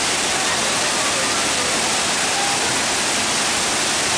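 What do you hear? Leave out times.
Waterfall cascading over rocks: a loud, steady rush of water.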